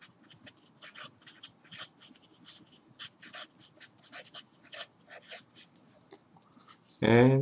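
Felt-tip marker writing on paper, quick scratchy strokes several times a second. Near the end a person's voice gives one short, loud sound.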